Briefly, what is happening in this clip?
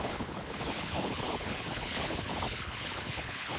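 Wind buffeting the microphone over the running of a Mi-17-family helicopter turning its rotors slowly on the ground.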